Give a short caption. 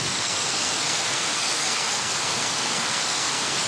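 Steady rainfall, an even hiss.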